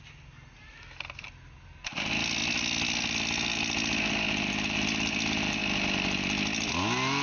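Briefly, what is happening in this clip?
Two-stroke engine of an Echo 26cc backpack brush cutter running.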